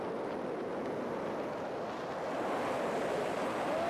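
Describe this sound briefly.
Airflow buffeting a camera microphone during a tandem parachute descent under an open canopy.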